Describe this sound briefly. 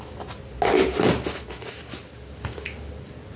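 Tabletop handling sounds: a plastic tub of powdered milk shaken and tapped over a glass bowl of fruit salad.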